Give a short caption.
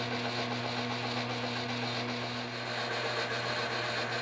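Metal lathe running with a steady hum while turning a part between centers on a mandrel.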